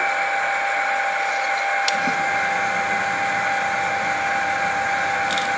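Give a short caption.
H0-scale Roco ST44 model diesel locomotive running slowly on the layout: a steady mechanical hum with a constant tone, broken by a few sharp clicks.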